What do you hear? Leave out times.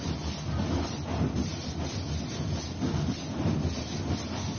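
Marching band percussion playing a repeating rhythm over a loud, noisy crowd.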